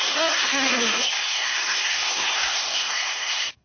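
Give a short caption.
Corded jigsaw running as it cuts through a plywood subfloor.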